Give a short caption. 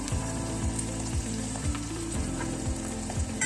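Sunny-side-up eggs frying in a stainless pan, a steady sizzle.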